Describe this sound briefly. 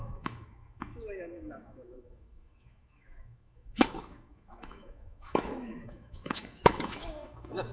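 Tennis balls struck by rackets in a doubles rally.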